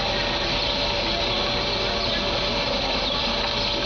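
Open countryside ambience: a steady high hiss with a few short, high bird chirps now and then.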